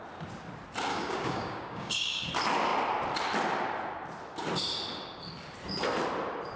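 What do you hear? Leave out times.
Squash rally.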